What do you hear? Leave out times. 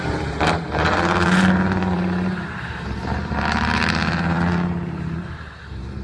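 Heavy truck's diesel engine with a straight-pipe exhaust, loud and revved hard.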